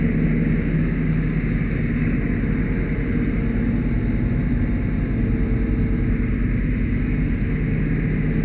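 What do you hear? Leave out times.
Fire engine's diesel engine running steadily at constant speed as it pumps water into a hose line, a low hum with a faint higher whine.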